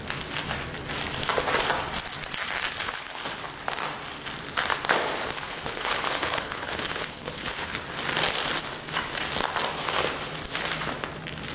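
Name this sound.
bubble wrap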